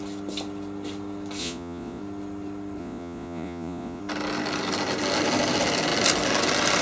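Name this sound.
model train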